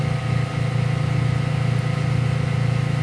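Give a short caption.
Diode laser cutter running a slow cutting pass: a steady hum from its cooling fans and motors, with several faint steady tones above it.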